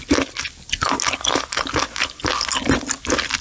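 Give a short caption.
Close-miked wet, crunchy chewing of raw sea cucumber and its roe, a quick run of sharp clicks and crunches.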